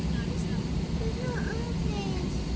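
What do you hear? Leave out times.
Steady low rumble inside an airliner cabin as the plane moves, from its engines and the aircraft rolling.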